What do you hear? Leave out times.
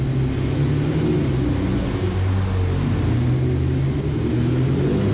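BMW 1 Series E88 convertibles' four-cylinder petrol engines and exhausts at low speed, heard from the open cabin with the roof down: a steady low engine note that rises and falls in pitch a few times with the throttle.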